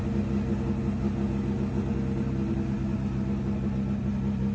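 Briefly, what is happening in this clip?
Ford Zakspeed Capri Turbo race car's turbocharged four-cylinder engine running at idle.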